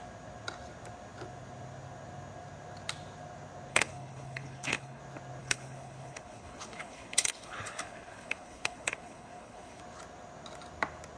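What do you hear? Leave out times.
Scattered sharp clicks and snaps of hard plastic on a Panasonic Toughbook CF-29 laptop as its plastic cover is pried loose with a utility knife and small parts inside the chassis are worked free.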